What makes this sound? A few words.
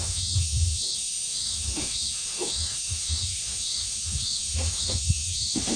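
cicada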